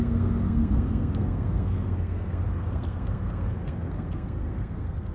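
Steady low rumble of wind and sea along a rocky shore. A steady engine hum fades out about one and a half seconds in, and a few faint ticks sound.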